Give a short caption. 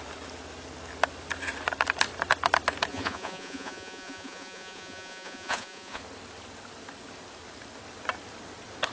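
Footsteps through dry oak brush and patchy snow.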